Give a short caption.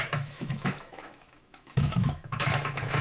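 Cutting plates being run through a small white die-cutting machine to punch out a card-making die, with plastic clicking and clattering.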